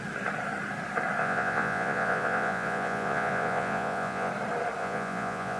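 Glass electric kettle heating water before the boil: a faint, steady crackling hiss as small bubbles form and collapse on the heating plate. It grows louder about a second in.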